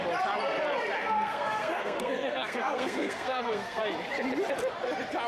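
Many people talking at once in a gymnasium crowd, a steady hubbub of overlapping voices.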